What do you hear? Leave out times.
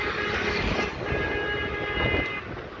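WDG3A diesel locomotive's horn sounding two blasts.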